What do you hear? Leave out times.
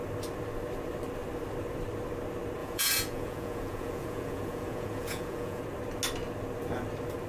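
Scattered small metallic clicks and clinks from hands working at a bicycle's handlebar controls, over a steady low hum; one sharper, louder click comes late on.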